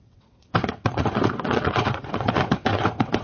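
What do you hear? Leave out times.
Hands rummaging for the next Littlest Pet Shop figure: dense crinkling and rustling with many small clicks.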